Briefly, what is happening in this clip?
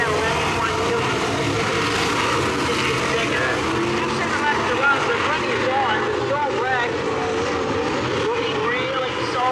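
Several super sedans, V8 dirt-oval race cars, racing together: their engines rev up and ease off again and again as the cars go through the turns, many engine notes overlapping.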